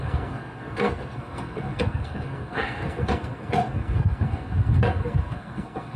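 Screwdriver and hands working on an opened rice cooker's body: about six sharp clicks and knocks over a few seconds, with dull handling thumps between them.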